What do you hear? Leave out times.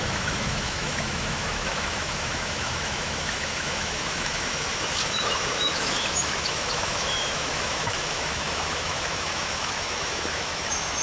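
Steady rush of a shallow river flowing over rocks, with a few short high chirps and a couple of sharp clicks.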